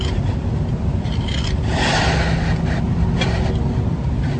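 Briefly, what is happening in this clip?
An applicator spreading JB Weld steel epoxy over window screen wrapped on an exhaust pipe makes scraping strokes.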